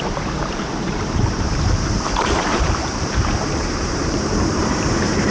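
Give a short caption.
Shallow river current rushing past the wading angler, with wind buffeting the microphone.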